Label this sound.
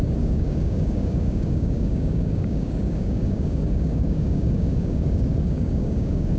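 wind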